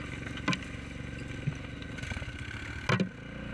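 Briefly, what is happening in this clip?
Single-cylinder ATV engine running at low speed through brush, with three sharp knocks.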